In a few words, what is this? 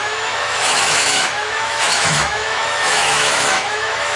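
demolition hammer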